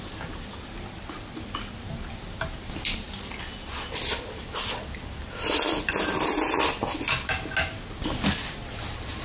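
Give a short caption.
Chopsticks and a metal spoon clicking and scraping against a glass bowl of noodle soup, with a few short noisy mouth sounds from eating chewy noodles.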